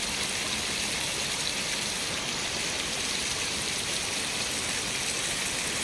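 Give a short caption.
River water spilling over a concrete weir and churning through foaming white-water rapids below: a steady rushing roar.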